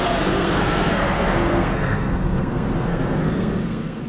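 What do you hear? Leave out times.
Land Rover Discovery at full throttle in deep snow with stability control switched off, wheels spinning as it slides into a skid.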